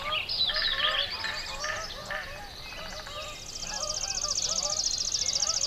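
Mixed chorus of wild birds: many short, repeated calls overlap throughout, with a brief trill about a second in and a long, high, buzzy trill from about halfway on.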